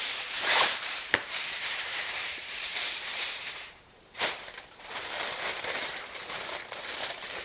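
Heavy-duty aluminium foil crinkling and crackling as it is pressed and folded tightly over a baking dish, with one sharp crackle about four seconds in.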